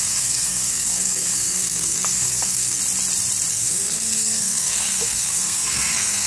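Pork chops sizzling steadily in hot olive oil in a cast iron skillet, a constant high hiss.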